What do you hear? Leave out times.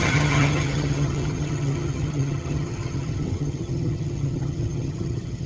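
Petit AccuTrac 360i car wash spraying the car, heard from inside the cabin.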